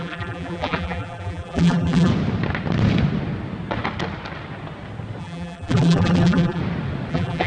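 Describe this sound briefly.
Aerial fireworks display.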